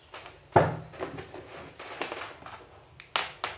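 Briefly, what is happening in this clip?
Handling noises at a workbench: a string of knocks and rustles as a cable and a mobile phone are picked up and moved about.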